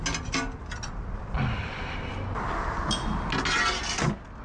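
Large broken glass panes being picked up and handled: scraping and clinking of glass against glass and debris, with several sharp knocks, the loudest near the end.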